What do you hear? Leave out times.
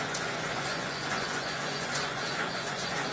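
Steady rain falling, with a constant hiss and many small drops pattering and dripping.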